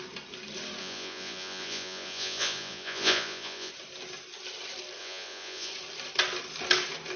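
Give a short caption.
Wet mountain bike drivetrain turning: the rear wheel spins while the chain runs over the cassette sprockets and through the Shimano Tourney rear derailleur, giving a steady crackly hiss with a few sharp clicks.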